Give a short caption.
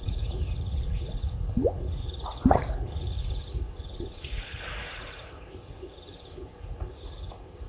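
Steady, high, fast-pulsing insect chorus.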